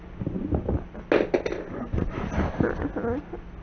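Small objects clicking and knocking on a tabletop, as when toys are handled: one sharp click about a second in, then several lighter ones, with faint murmuring underneath.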